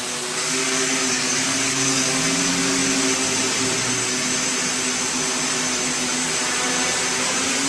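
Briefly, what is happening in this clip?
SK450 quadcopter hovering: its four electric motors and propellers make a steady buzzing whir whose pitch wavers slightly as the throttle is adjusted.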